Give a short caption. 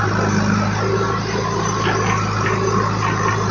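Diesel engine of a JCB backhoe loader running steadily with a low, even hum while the backhoe works.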